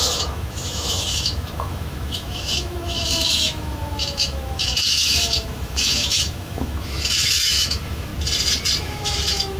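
Stainless steel straight razor, a Henckels Friodur, scraping through two days of lathered stubble on the cheek and jaw in a series of short, faint strokes.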